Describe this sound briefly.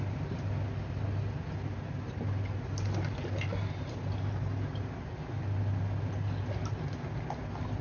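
Water sloshing, dripping and squelching as a raw lung is squeezed and rinsed in water in a stainless steel sink, over a steady low hum.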